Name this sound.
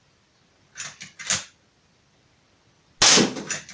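air rifle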